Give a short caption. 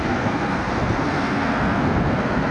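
Hurricane wind buffeting the microphone, a steady loud rush of noise.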